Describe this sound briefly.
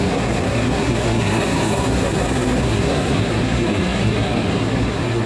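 A Hankyu 7000-series electric train's departure sound played backwards: wheel-on-rail noise and running-gear sound over a steady low hum.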